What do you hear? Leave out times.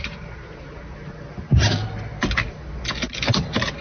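Scattered light clicks and rattles of handling inside a car cabin.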